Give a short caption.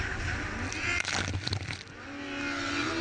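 Race boat's engine running hard at high revs, heard from on board with a rush of wind and spray.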